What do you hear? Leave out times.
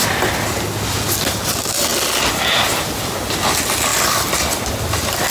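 Hockey tape peeling off its roll as it is wrapped around a stick's knob.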